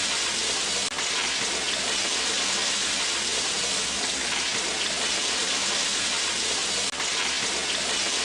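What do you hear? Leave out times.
Mixed peppers, onions and chillies sizzling in hot oil in a frying pan as they are stir-fried.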